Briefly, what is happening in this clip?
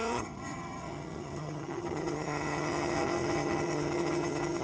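600cc micro sprint car's motorcycle engine running at high revs on board during a race.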